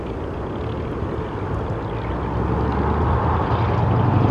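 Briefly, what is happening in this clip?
Jet airliner engine noise mixed with gusty wind on the microphone.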